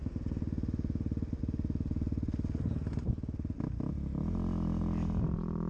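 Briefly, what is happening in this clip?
Dirt bike engine heard from the rider's seat while riding, revving up and easing off so its pitch rises and falls several times, with scattered sharp clicks and knocks.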